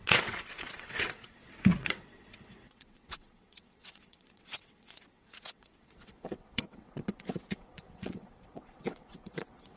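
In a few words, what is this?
frying pan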